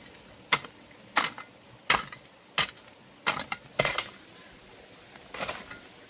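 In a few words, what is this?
knocking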